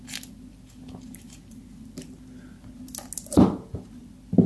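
Light clicks and rustles as a watch is worked off its cushion, then two short dull thumps about three and a half and four and a half seconds in. The first and louder thump is the lid of a matte wooden watch box being shut.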